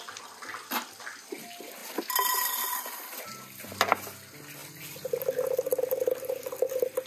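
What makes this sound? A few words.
water pouring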